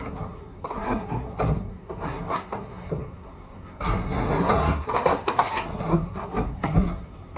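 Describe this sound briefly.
A metal hand scraper scraping and tearing loose paper joint tape off a drywall ceiling seam in irregular strokes, with paper ripping and bits of joint compound breaking away. The tape is peeling off a weathered, failed seam.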